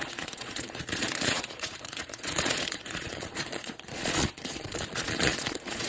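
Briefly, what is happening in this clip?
Hands kneading a clear plastic mushroom grain spawn bag.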